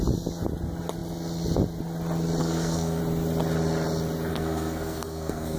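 A small engine drones steadily at one even pitch, with wind buffeting the microphone and a few faint clicks.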